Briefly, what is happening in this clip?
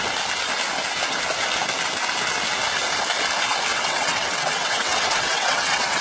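Water gushing steadily out of a split in an old tree trunk and splashing into the flooded puddle at its base.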